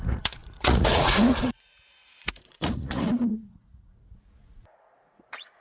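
Portable anti-tank guided missile launcher firing: two loud launch blasts with a rushing hiss, about half a second in and about two and a half seconds in, the first cut off abruptly.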